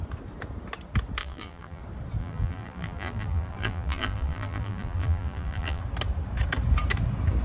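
Irregular sharp clicks, taps and scrapes of a hand tool working formed plastic sign letters and their stud posts loose from a wall, over a low steady rumble.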